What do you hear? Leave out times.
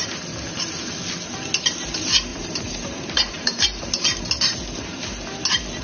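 Metal spatula stirring and tossing fried rice in a hot wok: a steady sizzle of frying, with frequent irregular clicks and scrapes of the spatula against the pan.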